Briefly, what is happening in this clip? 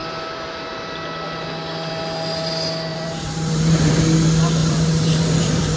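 TARUS HM5L five-axis CNC machining center milling a blue model block: a steady multi-tone spindle whine over the hiss of cutting.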